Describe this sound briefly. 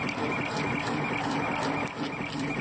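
Homemade CNC braille embosser punching braille dots into poster paper with its spring-loaded 'pogo stick' punch: a fast run of repeated taps over a steady machine hum.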